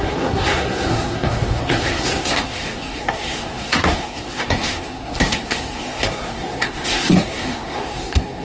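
Swiffer sweeper being pushed around a laminate floor: a scattering of light knocks and clacks at irregular intervals, the loudest one near the end.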